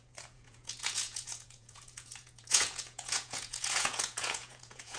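Foil trading-card pack wrapper of a Panini Mosaic basketball blaster pack being torn open and crinkled by hand: an irregular run of crackling rustles, the sharpest about three seconds in.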